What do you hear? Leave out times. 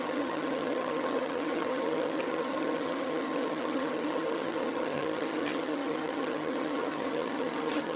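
Growatt 5000ES solar inverters running under load: steady cooling-fan noise with a hum made of a few steady tones.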